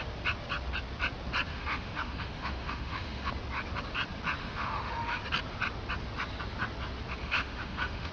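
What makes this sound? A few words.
dog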